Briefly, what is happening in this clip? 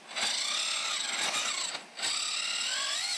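Electric drive motor and gearbox of a converted Radio Shack Off Roader RC truck whining in several bursts of throttle as it crawls under load. The whine rises and falls in pitch with each burst.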